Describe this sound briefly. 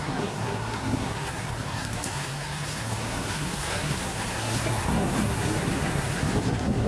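Wind buffeting the microphone and water rushing past a hull, over the steady low hum of a motorboat engine running.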